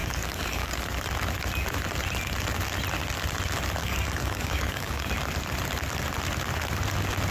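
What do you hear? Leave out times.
Steady rain falling, with many sharp separate drops tapping on an umbrella overhead.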